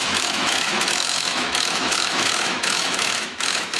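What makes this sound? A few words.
impact driver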